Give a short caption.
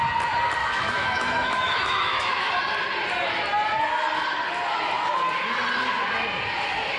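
A volleyball rally on a hardwood gym court: the ball being struck and players' shoes on the floor, with indistinct voices and calls echoing in the large hall.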